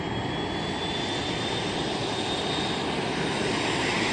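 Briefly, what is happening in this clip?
F/A-18 Hornet's twin jet engines at taxi power as the fighter rolls past close by: a steady jet roar with a thin high turbine whine that slowly rises in pitch, growing gradually louder.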